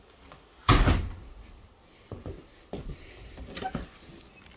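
Wooden French door with glass panes being handled and opened: one loud knock about a second in, then several lighter knocks and rattles.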